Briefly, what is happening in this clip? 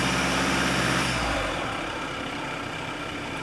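A vehicle's engine running as it moves to roll the tyres fully into textile AutoSock snow socks.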